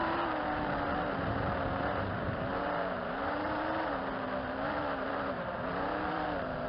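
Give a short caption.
FPV racing quadcopter's brushless motors (2206 2200kv) and propellers whining, heard from the camera on board, the pitch rising and falling constantly as the throttle changes.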